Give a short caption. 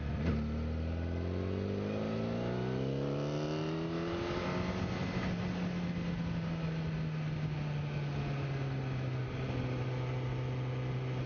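Sport bike engine heard from on board.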